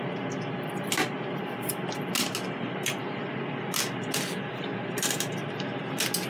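Knife and fork clicking and tapping against a foil-lined plate while meat is cut: a handful of sharp, irregular clicks over a steady low room hum.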